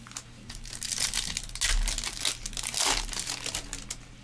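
Foil trading-card pack crinkling and being torn open by hand, with two sharper rips about two and three seconds in.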